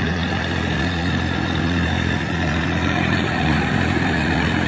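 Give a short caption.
Massey Ferguson 245 DI tractor's three-cylinder diesel engine running steadily under load while its cage wheels puddle a flooded paddy field.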